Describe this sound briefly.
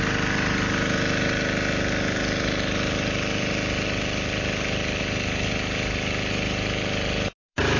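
Small single-cylinder diesel engine of a high-pressure washer running steadily and driving the pump, with the hiss of the high-pressure water jet.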